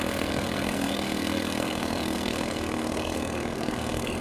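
Engines of racing bancas (motorized outrigger race boats) running flat out across the water, a steady high-revving drone.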